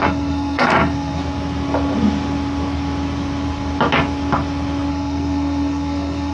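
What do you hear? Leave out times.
Hard white HDPE plastic blocks set down and knocked against a wooden workbench: five sharp knocks.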